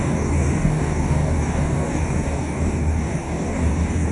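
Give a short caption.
Boat engine running steadily, a low hum, with water rushing past the hull and wind on the microphone.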